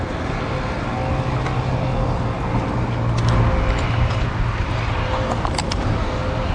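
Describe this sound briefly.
Stihl top-handle chainsaw idling steadily, with a few light clicks.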